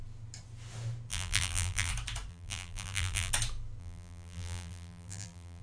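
Typing on a computer keyboard, entering a web address: a quick run of keystrokes lasting about three seconds, then a few scattered keys, over a low steady hum.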